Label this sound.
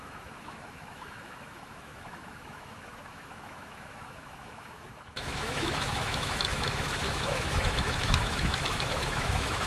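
waves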